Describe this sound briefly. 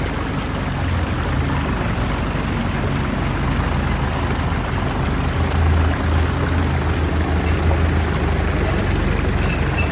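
Jeep Wrangler's engine running at low revs as it crawls over a rock ledge, a low rumble that rises and falls, over the steady rush of a flowing stream.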